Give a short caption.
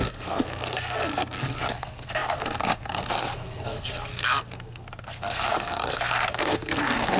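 Tape and rubbery Plasti Dip film being peeled and torn off a truck's door-window trim by hand, in irregular rips and crinkles.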